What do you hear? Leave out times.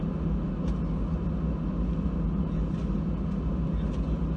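Cabin noise of an Airbus A319 taxiing, heard from inside at a window seat by the wing: the steady drone of its CFM56 engines at taxi power with a thin steady whine above it, and a few faint clicks.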